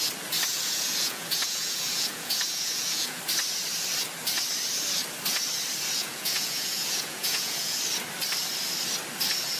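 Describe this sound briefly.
Automatic file folder making machine running.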